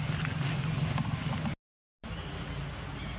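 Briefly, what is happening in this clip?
Outdoor ambience: a steady low rumble under a steady high hiss, with a few faint clicks and short chirps.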